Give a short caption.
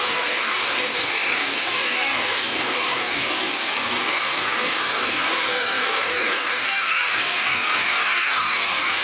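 MJ1600E horizontal band sawmill cutting through a large log: the band blade running steadily through the wood with a constant even sawing noise and a faint steady hum.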